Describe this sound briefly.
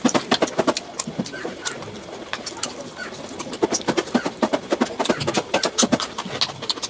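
Close-miked eating: many quick wet mouth smacks and chewing clicks, with fingers squelching as they mix rice and fish gravy.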